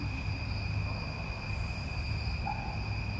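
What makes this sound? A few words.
electronic whine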